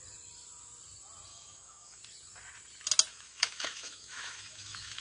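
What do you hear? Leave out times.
Steady, high-pitched chirring of an insect chorus, crickets or cicadas.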